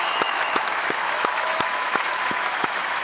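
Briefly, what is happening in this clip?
A large crowd applauding steadily.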